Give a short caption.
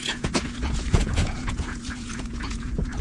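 Hands fitting motorcycle throttle bodies onto the engine's intake: scattered clicks and knocks of parts and tools, irregular throughout, over a steady low hum.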